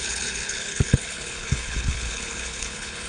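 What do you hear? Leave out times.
Go-kart engine running as heard from on board, its pitch drifting up and down through the laps, over a low chassis rumble. Irregular low thumps and several sharp knocks from the kart.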